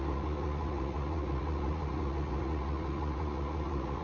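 Diesel railcar's engine idling while the train stands still, heard from inside the passenger car: a steady low hum.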